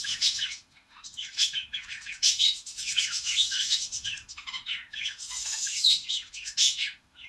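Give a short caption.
Budgies and goldfinches chirping and twittering, with some squawks.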